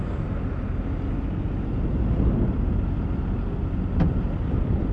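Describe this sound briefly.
Diesel engines of a military rough-terrain forklift and trucks running.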